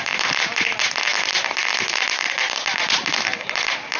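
Ground fountain firework spraying sparks with a dense, rapid crackling of many sharp pops, easing briefly near the end.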